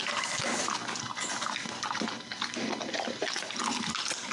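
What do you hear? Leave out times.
German shepherd dog snuffling and chewing.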